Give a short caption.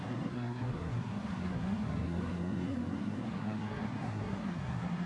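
Road traffic driving past close by, cars and a pickup going by one after another with shifting engine tones, over the steady rumble of a freight train rolling on the tracks behind.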